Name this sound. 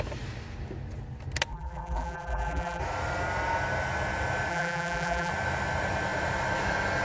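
heat gun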